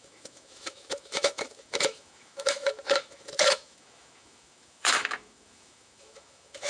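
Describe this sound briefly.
Metal oil-bath air cleaner bowl of a Massey Ferguson 35 being handled at its housing: clusters of small metallic scrapes and clicks, with a held note under some of them.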